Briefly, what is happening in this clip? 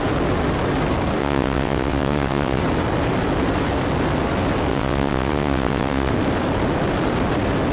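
Steady rush of airflow and the drone of a Columbia 400's turbocharged six-cylinder engine and propeller in cruise flight. The sound is picked up by a camera mounted outside the airframe, so wind on the microphone is heavy.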